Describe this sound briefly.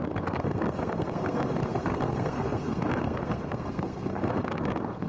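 Wind buffeting the microphone on a moving Bajaj Platina motorcycle, with its single-cylinder engine running underneath.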